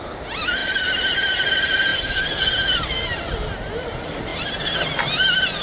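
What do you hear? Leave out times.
Electric motors and gear trains of radio-controlled scale crawler trucks whining, the pitch wavering up and down with the throttle.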